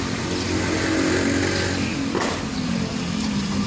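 Electric swing-gate openers running as two large metal gate leaves swing open: a steady motor hum, with a sharp click about two and a half seconds in.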